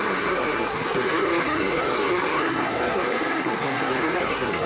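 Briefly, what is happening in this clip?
Stationary steam engines running in an engine hall, giving a steady mechanical running noise with steam hiss.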